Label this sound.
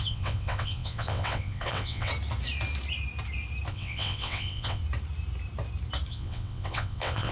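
chick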